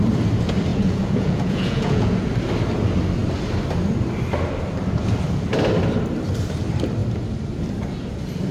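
Echoing church room noise from a congregation as people take their seats: a low steady rumble with scattered soft knocks and shuffles, one a little louder about five and a half seconds in.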